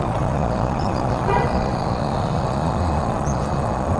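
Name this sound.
outdoor ambience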